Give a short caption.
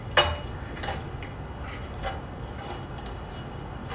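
A few light, irregularly spaced clicks and knocks from a knife and vegetables being handled on a cutting board.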